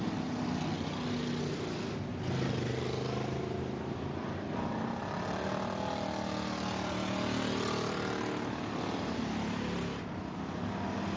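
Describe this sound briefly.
Dirt-track race car engines running at speed during practice laps, rising and falling in pitch as cars come past.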